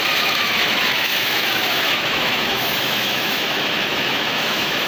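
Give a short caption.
Toilet-tissue log saw cutting line running: a loud, steady mechanical noise from the machinery, with faint whines that rise and fall in pitch.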